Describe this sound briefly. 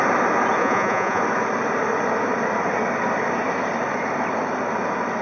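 SBB Tm IV diesel shunting locomotive running as it hauls a long train of covered freight wagons slowly, the wagons' wheels rolling over the rails in a steady rumble.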